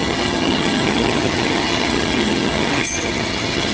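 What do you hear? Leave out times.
ICE high-speed train rolling past close by: a steady rumble of wheels on rail with a high wheel squeal over it and an occasional sharp clack as the wheels cross rail joints.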